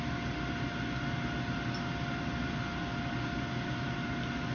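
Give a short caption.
Steady hum of fans and air handling, with a faint constant whine over it. There are no clicks or knocks from the syringe handling.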